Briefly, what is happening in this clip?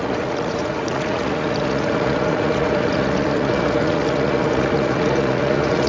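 Steady diesel engine drone of inland river barges under way, a constant hum of several tones over a steady rushing noise.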